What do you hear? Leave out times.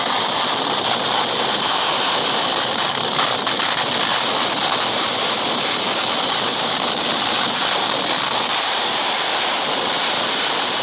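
Kerala temple-festival fireworks (vedikettu): a dense, unbroken barrage of firecracker explosions going off so fast that they merge into one steady din.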